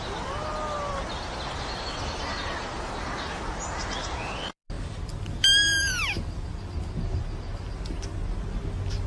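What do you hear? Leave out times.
A young kitten meowing.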